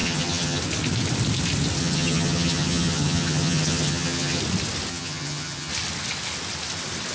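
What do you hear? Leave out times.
Heavy rain falling steadily.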